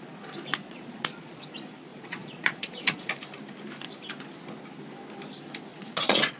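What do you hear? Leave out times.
Scattered small clicks and metallic taps of a screwdriver and parts being handled on a DeWalt angle grinder's housing while it is taken apart and put back together.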